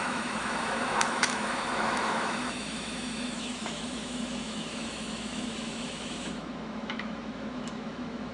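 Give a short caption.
TIG welder arc hissing steadily on aluminium with the machine left in DC mode instead of AC, the cause of poor welds.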